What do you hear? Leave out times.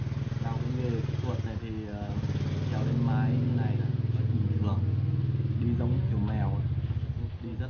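Motorbike engine running steadily as it is ridden, heard from the rider's seat, with a voice talking over it at times.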